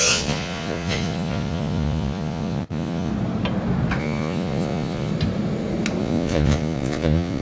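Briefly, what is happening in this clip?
Hartford HV35 CNC milling machine running with a steady hum during an automatic tool change on its turret.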